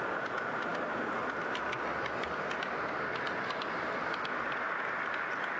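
O-gauge model train, an electric locomotive hauling wagons, rolling past with its wheels clicking irregularly over the track, over a steady hall din.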